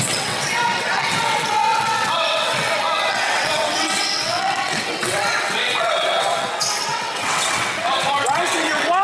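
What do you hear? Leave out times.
A youth basketball game in a large, echoing gym: a basketball bouncing on the hardwood court under a constant babble of voices from spectators and players.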